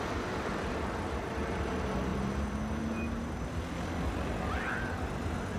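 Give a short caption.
Steady road-traffic and street noise with a heavy low rumble.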